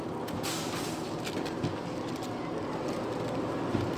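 Plastic grocery packaging and bags rustling and crinkling as items are handled and bagged at a checkout, with one short barcode-scanner beep at the very start, over a steady background hum.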